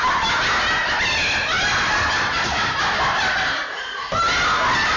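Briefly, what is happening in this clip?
Women laughing hysterically.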